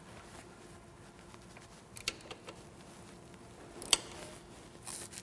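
Hand wrench working the oil drain plugs on an Indian Scout, breaking them loose for an oil change: sparse metallic clicks, one sharper click about four seconds in and a quick run of clicks near the end, with little sound between.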